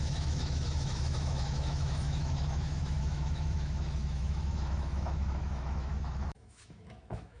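Chevrolet C10 pickup's engine running steadily at low speed as the truck backs slowly away, a deep rumble that cuts off abruptly near the end.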